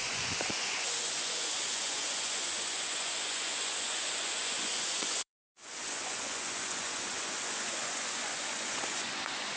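Waterfall and rocky mountain stream rushing, a steady hiss of falling water that breaks off for a moment a little past halfway.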